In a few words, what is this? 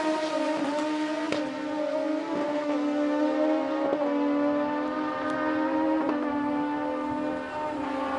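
motorcycle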